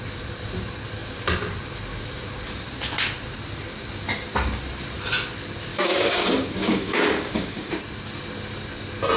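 Kitchen cookware and utensils being handled on a counter: scattered metal clinks and knocks, with a burst of clattering about six seconds in that is the loudest part.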